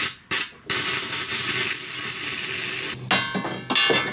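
Stick-welding arc crackling and hissing on a steel plate, starting and stopping a few times in the first second and then burning steadily for about two seconds. Near the end, steel plates clank and ring as they are handled.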